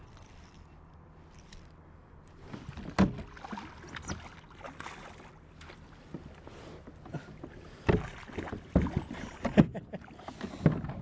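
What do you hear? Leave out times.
Irregular knocks and clunks on a fishing kayak as rod and gear are handled.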